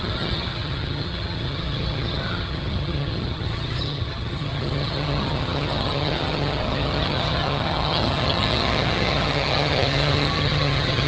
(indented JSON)
{
  "title": "塘岐村, Beigan Township - In the bus station",
  "date": "2014-10-14 07:40:00",
  "description": "In the bus station, A small village in the morning",
  "latitude": "26.22",
  "longitude": "120.00",
  "altitude": "10",
  "timezone": "Asia/Taipei"
}